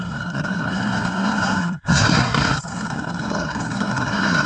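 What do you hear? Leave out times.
Wolf growling and snarling.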